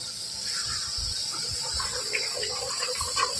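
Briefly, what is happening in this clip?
Kachori frying in hot oil in a steel kadhai: a faint, steady bubbling sizzle.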